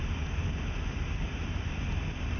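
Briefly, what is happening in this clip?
Steady running noise of shop machinery: a low hum under an even hiss, with no knocks or changes.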